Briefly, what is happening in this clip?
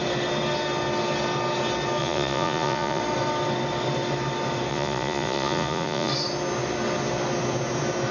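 A dust collector drawing wood shavings up a grounded hose from a CAMaster Stinger CNC router, running with the router.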